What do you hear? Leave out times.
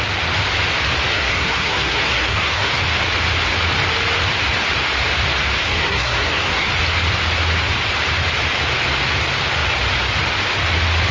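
Steady, even hiss of water, either rain or water rushing over the dam spillway.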